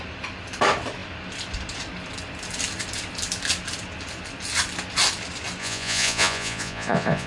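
Foil wrapper of a 2020 Panini Legacy football card pack being crinkled and torn open by hand. There is one sharp crack about half a second in, a run of crackly rustling in the middle, and two quick sharp rips near the end.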